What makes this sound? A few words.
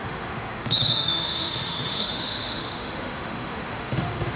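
whistle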